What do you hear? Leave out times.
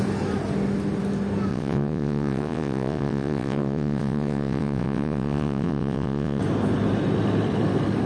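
Steady engine drone of a vehicle ferry and the cars and scooters driving across its deck, with a few sharp clanks now and then.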